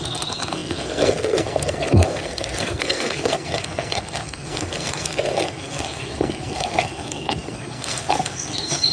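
Scattered small knocks, scrapes and rustling from hands working a plastic latex collection cup at the foot of a rubber tree and pulling the coagulated rubber out among leaves and undergrowth. A few brief high chirps near the start and again near the end.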